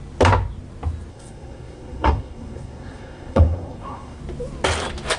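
Separate knocks and thuds as rolls of tape, a glue bottle and other items are picked up and moved off a CNC router's wooden wasteboard. There are about half a dozen knocks, and the loudest come about half a second in and near the end.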